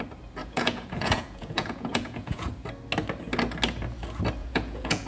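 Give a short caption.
Quick, irregular metallic clicks and ticks of a 14 mm wrench tightening the bolt on a welding inverter's cable socket terminal.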